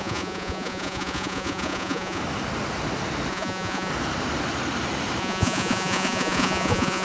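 A bus driving up and passing close by, its engine and tyres growing louder to a peak about six and a half seconds in, with a hiss joining suddenly about five and a half seconds in.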